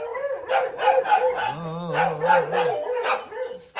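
Several kennel dogs barking, their barks overlapping. A wavering howl rises and falls about two seconds in.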